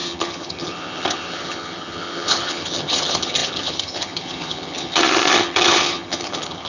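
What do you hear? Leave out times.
Small metal speaker-mounting hardware clinking and rattling as it is handled and taken out of the box, in a few short bursts.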